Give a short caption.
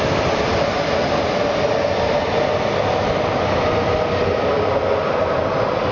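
E4 series Max double-decker Shinkansen pulling out of the station and gathering speed past the platform. Its traction motors give a whine that climbs slowly and steadily in pitch over the rolling and running noise of the cars.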